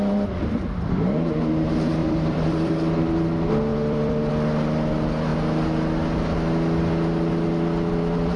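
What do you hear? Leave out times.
A Yamaha MT-09's three-cylinder engine running through a replica Akrapovic exhaust while the bike is ridden.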